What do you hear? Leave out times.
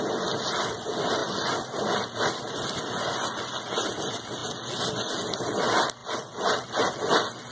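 A sponge soaked in foamy pine cleaner being squeezed over and over in gloved hands: wet squelching and crackling suds, coming in uneven squeezes.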